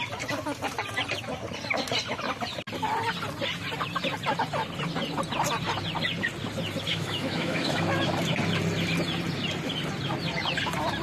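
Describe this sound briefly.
A large flock of chickens clucking and calling continually while feeding together at trays, with many short sharp ticks throughout.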